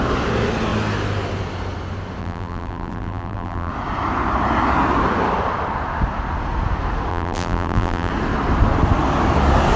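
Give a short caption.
Road traffic: a series of cars passing one after another, each swelling and fading, over a steady low rumble.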